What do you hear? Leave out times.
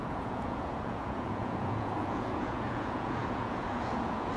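Crows cawing over steady outdoor background noise.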